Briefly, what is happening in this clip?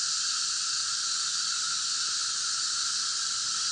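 Steady, high-pitched chorus of rainforest insects, a constant hiss held in a few fixed pitch bands.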